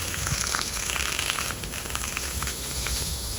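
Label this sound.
garden hose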